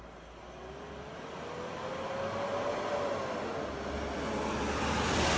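A road vehicle approaching, engine and tyre noise growing steadily louder and peaking near the end.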